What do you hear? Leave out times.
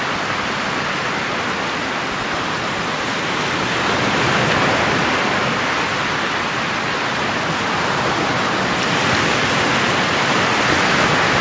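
Steady rushing noise of a motorboat under way.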